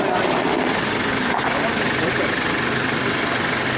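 Engines of off-road 4x4s running as they roll slowly past in a convoy, a steady low hum, with voices close by in the first second.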